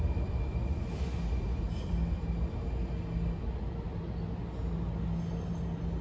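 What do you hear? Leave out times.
Washington Metro Red Line subway train running through the station with a steady heavy rumble.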